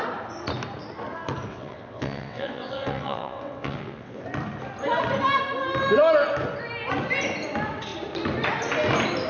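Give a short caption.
Basketball bouncing on a hardwood gym floor, with many sharp knocks through the game play. Players and spectators call out almost continuously, and everything echoes in the large gym.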